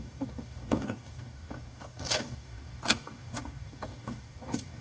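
Irregular small clicks and scrapes of a screw being driven in by hand with a screwdriver to fasten an LED landing light and its retaining ring into the aircraft's cowling, over a low steady hum.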